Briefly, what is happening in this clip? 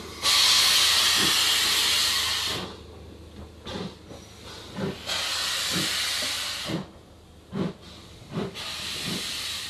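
Ivatt 2MT steam tank locomotive 41298 pulling out of the station with its train.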